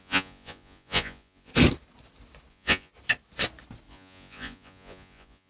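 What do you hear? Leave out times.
A dog and a cat play-wrestling on a wooden floor: scattered short taps and thumps of paws, claws and bodies knocking on the floor and each other.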